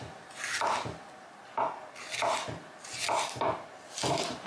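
Bell pepper being sliced with a Benchmade Leuku 202 bushcraft knife, its 3 mm blade making about eight crisp cuts a little under a second apart.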